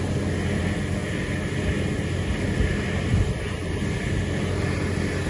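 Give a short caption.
Hurricane wind blowing steadily with heavy wind-driven rain hissing across pavement, the gusts buffeting the microphone with a low rumble.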